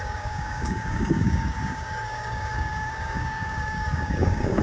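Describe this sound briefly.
Rough Country 12,000 lb electric winch running under load with a steady whine, pulling a stump.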